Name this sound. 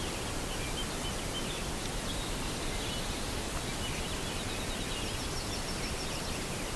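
birds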